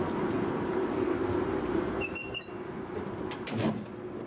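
Steady hum of building machinery in a utility room, with a few short squeaks and sharp clicks a little past the middle as a metal door handle is worked.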